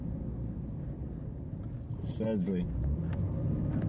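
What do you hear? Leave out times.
Inside a car's cabin, the engine and tyres run with a steady low hum as the car drives slowly along a city street.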